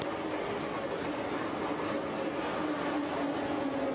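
Metro train running in a station: a steady loud rumble with a faint motor whine that slowly falls in pitch.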